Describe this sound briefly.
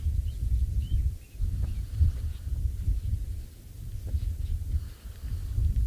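Wind buffeting the microphone as an unsteady low rumble, with small birds chirping faintly here and there.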